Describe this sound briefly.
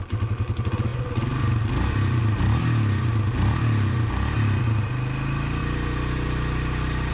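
1976 Honda XL175's single-cylinder four-stroke engine idling.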